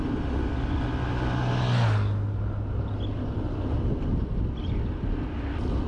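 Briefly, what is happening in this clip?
A motor vehicle overtakes a cyclist: its engine hum and tyre noise build up.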